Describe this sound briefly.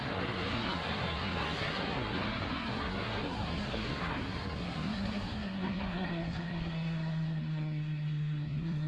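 Motorcycle engine running at a held pitch.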